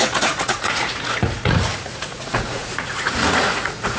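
Trigger spray bottle squirting cleaner onto a stainless steel range hood several times in quick succession, with a knock about one and a half seconds in, then soft rubbing as a gloved hand wipes the hood.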